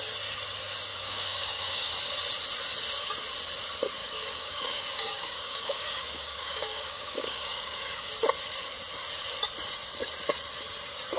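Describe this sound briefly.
Saltfish, onions and peppers frying in a metal pot over an open wood fire: a steady sizzle, with a spoon clicking and scraping against the pot as the mix is stirred.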